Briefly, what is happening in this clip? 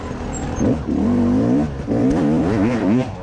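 Dirt bike engine revving up and easing off again and again as it is ridden along a trail, its pitch climbing through each burst of throttle and falling away between them. The sound is close up, from the rider's position on the bike.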